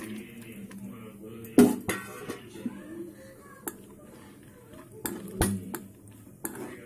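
Spoon clinking and scraping against a kadai while stirring cashews in ghee: a handful of sharp knocks, the loudest about one and a half seconds in.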